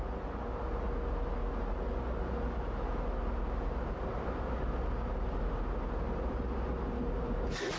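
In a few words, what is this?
naval gun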